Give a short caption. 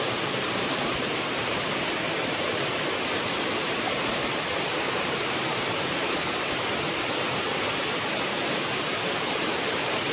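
Creek water rushing over rocks in shallow riffles.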